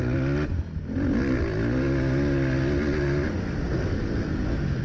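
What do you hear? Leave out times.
Racing ATV quad's engine recorded onboard, revving up and down over and over as the rider accelerates and shifts around the track.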